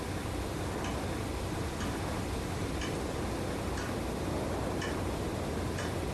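A clock ticking faintly and steadily, about one tick a second, over a low hiss of room tone.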